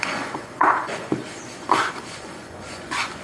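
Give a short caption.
Wooden Staunton-style chess pieces being set down on a wooden chessboard.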